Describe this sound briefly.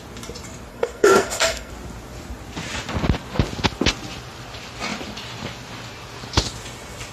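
A few sharp knocks and clicks as parts of a stopped can seaming machine are handled and adjusted by hand.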